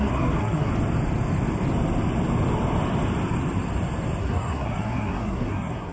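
Jet airliner engines at takeoff thrust, heard as a loud steady rumble that cuts off suddenly near the end.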